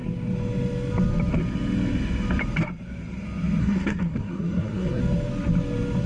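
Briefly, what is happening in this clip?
John Deere 1025R compact tractor's three-cylinder diesel engine running steadily under way, with frequent sharp knocks and rattles as the sod-pushing attachment moves along.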